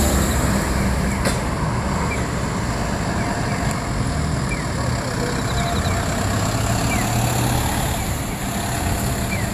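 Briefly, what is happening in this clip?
Road traffic.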